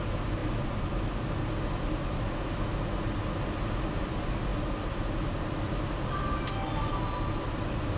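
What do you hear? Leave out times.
Yurikamome Line rubber-tyred automated train running along its guideway: a steady rumble of tyres and drive.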